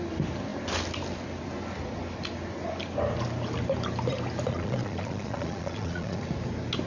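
Drink poured from a glass bottle, with a few light clicks and knocks of glass and dishes on a table.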